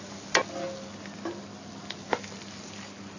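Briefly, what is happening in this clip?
Wooden spatula tapping and scraping on a ceramic plate while fried eggs are laid out on it: several sharp clicks.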